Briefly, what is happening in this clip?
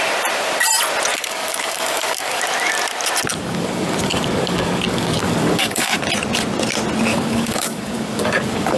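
Scattered clicks, taps and light rattles of a plexiglass sheet and thin wooden strips being handled on a workbench.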